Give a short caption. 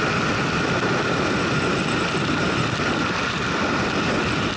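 Motorcycle riding at around 90 km/h: a steady engine drone blended with heavy wind rush on the bike-mounted camera's microphone, with no gear changes or sudden events.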